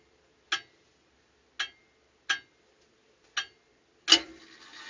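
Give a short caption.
Pendulum longcase clock ticking.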